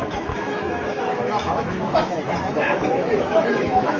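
Restaurant dining-room chatter: many diners' voices overlapping into a steady hubbub, with no single voice clear.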